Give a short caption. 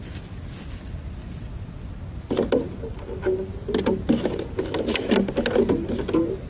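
A thin plastic bottle being handled and fitted, crinkling and clicking irregularly under the fingers.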